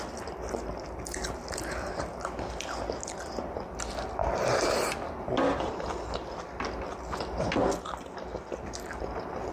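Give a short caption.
Close-up sounds of a woman eating a rice meal with her hand: chewing and wet mouth noises. A few sharper clicks stand out.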